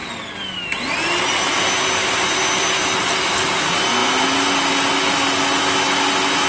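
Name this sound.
vacuum cleaner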